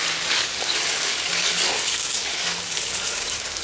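Water spraying from a garden hose's spray wand onto plants and soil: a steady hiss.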